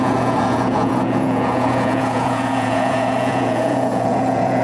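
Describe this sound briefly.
Live noise-drone performance: a loud, unbroken wall of dense, distorted sound over a steady low hum.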